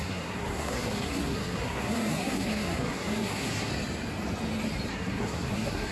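Double-stack intermodal well cars rolling past close by, a steady loud rumble of steel wheels on the rails.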